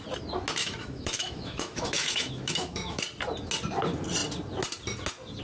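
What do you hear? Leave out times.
Hand hammer striking a steel cleaver blank, cut from a tractor disc, on a round steel post anvil.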